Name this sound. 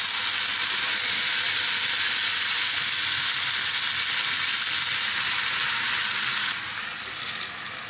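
frying pan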